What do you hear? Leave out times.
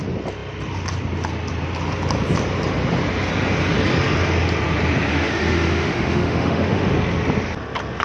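A horse's hooves clip-clopping quickly on an asphalt road in a steady, fast rhythm.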